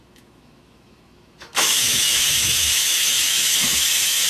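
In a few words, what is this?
rice cooker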